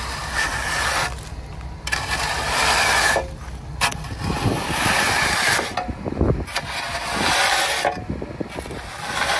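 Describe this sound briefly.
A ready-mix concrete truck's engine running while wet concrete is worked into a slab form.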